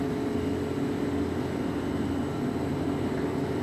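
Steady mechanical drone with a constant hum, unchanging throughout.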